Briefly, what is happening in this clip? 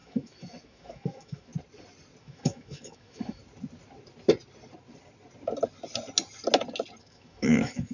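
Hands working among wires and small metal parts, making scattered metallic clinks, clicks and jangling.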